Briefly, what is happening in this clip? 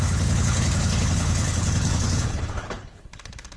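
Polaris Scrambler 850 ATV's parallel-twin engine being started on a weak, jump-started battery.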